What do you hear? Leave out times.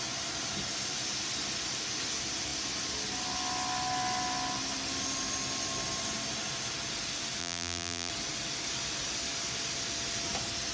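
CNC vertical milling machine running.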